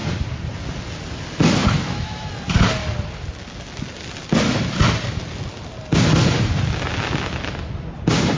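Aerial fireworks shells bursting overhead: about seven loud booms a second or two apart, each trailing off in a long rumbling echo.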